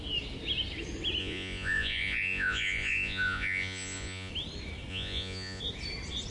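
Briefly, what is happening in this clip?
Several songbirds singing over one another.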